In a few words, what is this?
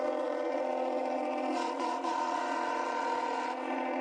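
air horn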